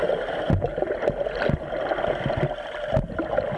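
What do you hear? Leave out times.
Small 5 hp outboard motor running steadily, heard underwater, its propeller turning inside a ducted shroud and churning the water.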